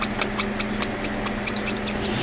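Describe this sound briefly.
Pen writing on a paper challenge card.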